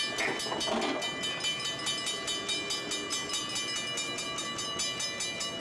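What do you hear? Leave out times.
Grade-crossing warning bell ringing at a steady quick rate, starting abruptly, as the crossing activates for an approaching train.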